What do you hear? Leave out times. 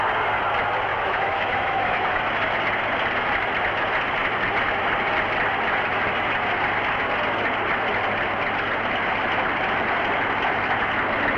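Large crowd of tennis spectators applauding a won point. The applause starts suddenly and keeps up steadily throughout.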